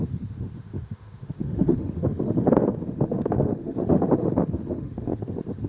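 Wind buffeting the camera microphone in uneven gusts, loudest in the middle and easing off toward the end.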